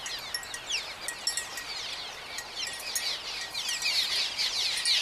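A large flock of swallows calling as they swarm, a dense stream of overlapping short, high, falling chirps that grows louder near the end.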